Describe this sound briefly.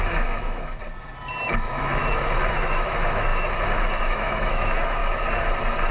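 Small engines of radio-controlled model racing cars running on the track, the sound dropping away briefly a few times.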